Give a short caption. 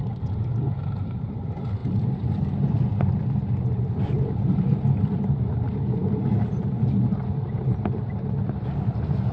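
LEGO trains running on plastic track: a steady electric-motor hum and wheel rumble, with light clicks from the track joints.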